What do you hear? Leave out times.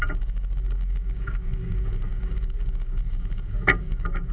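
Small boat at sea.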